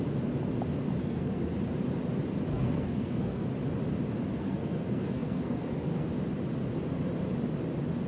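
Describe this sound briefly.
Steady low rumbling background noise with no speech, level throughout.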